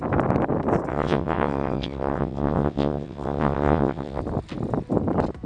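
Wind buffeting the microphone: a loud, irregular rumbling noise.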